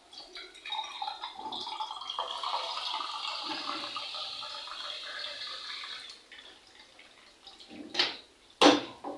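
Water running for about five seconds, then a few sharp knocks, the loudest about eight and a half seconds in.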